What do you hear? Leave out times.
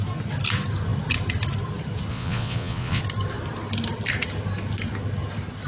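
Irregular small clicks and scrapes of a utility-knife blade prying at the plastic lower housing of an opened smartphone, over a low steady hum.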